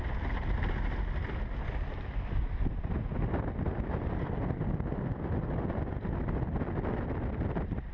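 Camper van driving on a dirt road: a steady rumble of engine and tyres with wind buffeting the microphone, cutting off abruptly near the end.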